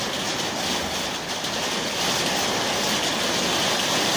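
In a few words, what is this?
noise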